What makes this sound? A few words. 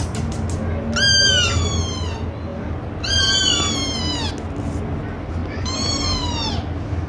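kitten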